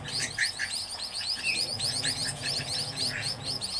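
Young munias (emprit) chirping: a steady run of short, high-pitched chirps, several a second.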